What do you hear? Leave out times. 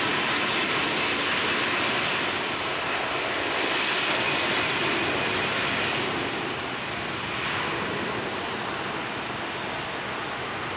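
Airbus A340-300's four CFM56-5C turbofan engines at takeoff thrust on the takeoff roll.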